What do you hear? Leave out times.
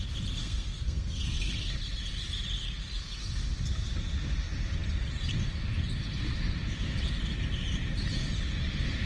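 Electric go-kart tyres squealing in repeated short bursts as the kart corners on a smooth concrete floor, over a steady low rumble of the kart running.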